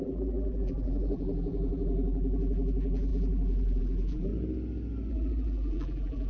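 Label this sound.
car engine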